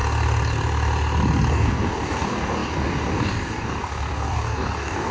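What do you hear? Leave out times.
Diesel engine of a Swaraj 744 FE tractor running steadily.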